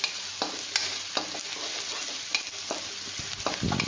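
Chopped onions sizzling as they fry in hot oil in a heavy-bottomed kadhai, with a spatula scraping and clicking against the pan as they are stirred. A louder knock comes near the end.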